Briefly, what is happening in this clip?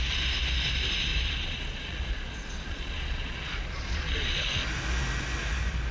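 Airflow rushing over an action camera's microphone in paraglider flight.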